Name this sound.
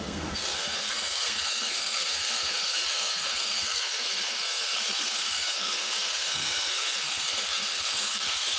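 welding arc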